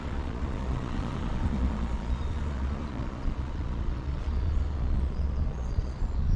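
Steady low outdoor rumble, heaviest in the deep bass, with a couple of short low thumps near the end.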